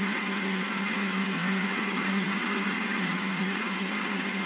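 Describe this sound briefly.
Kogan stand mixer's motor running steadily at one speed, beating butter and sugar in its stainless steel bowl: a constant low hum with a thin high whine over it.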